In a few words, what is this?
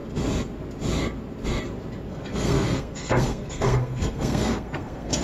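paintbrush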